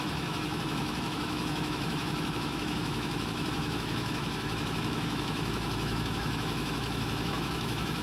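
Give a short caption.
JCB 3DX backhoe loader's diesel engine running steadily while the backhoe arm digs and swings.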